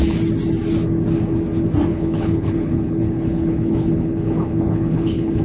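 A steady low electrical hum, with a few faint soft ticks.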